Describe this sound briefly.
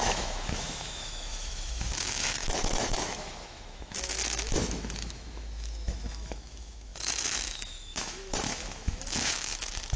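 Consumer fireworks going off all around: an irregular, continuous barrage of loud bangs and smaller firecracker pops, some close and some far off, with a few thin whistles gliding down in pitch.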